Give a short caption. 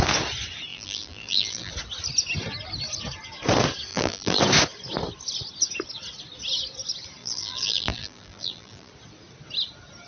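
Small birds chirping repeatedly with short high calls, broken by a few loud bursts of rushing, rustling noise.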